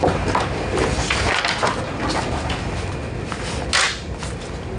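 Paper rustling as the pages of a document are turned, then a pen signing on paper, with two louder scratchy strokes near the end.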